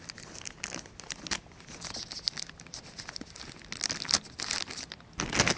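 Clear plastic bag crinkling as a hand handles and pulls it off a boxed solar charge controller, in irregular crackles that grow louder near the end.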